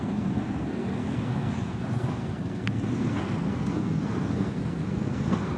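Motorcycle engines running in a steady low drone as riders leave after a bike meet.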